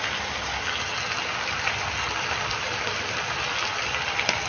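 Green peas frying in mustard oil and ghee in a steel kadhai, with a steady, even sizzle.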